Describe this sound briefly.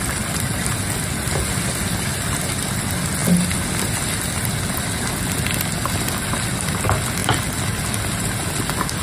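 Egg and mushroom omelette sizzling softly in a frying pan over a portable gas stove, a steady crackle with scattered light pops and ticks.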